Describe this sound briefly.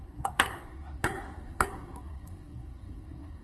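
Table tennis ball clicking off paddles and the table: first a ball bouncing with bounces coming faster and fainter as it settles.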